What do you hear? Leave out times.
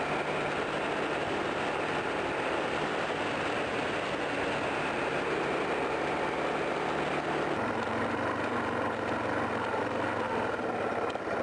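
Motorcycle riding at road speed: loud, steady wind rush mixed with the engine running.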